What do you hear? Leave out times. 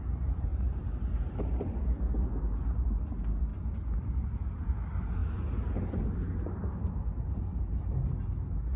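Road traffic: cars driving past on the overpass road alongside.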